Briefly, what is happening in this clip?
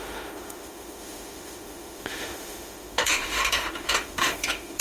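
Metal clicks and clinks from the aluminium scaffold tubes as a locking pin is fitted at a ladder joint.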